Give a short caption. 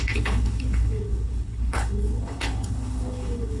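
A blue gym chalk block being crushed and crumbled in the hands: a continuous crisp crunching and crackling.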